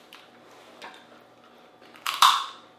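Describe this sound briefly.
Close-miked eating of Dungeness crab.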